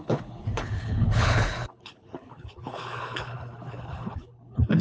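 Footsteps on wooden stairs, a few knocks, with a person's heavy breathing: one loud breath about a second in and a softer, longer one past the middle. Another knock near the end.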